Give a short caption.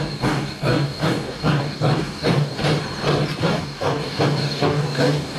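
Sierra Railway No. 3, a ten-wheeler steam locomotive, working hard up a grade with heavy passenger cars.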